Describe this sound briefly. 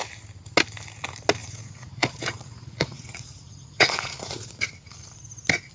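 Wooden-handled digging tool striking and breaking into crumbly dark rock, with loose stone chips scattering.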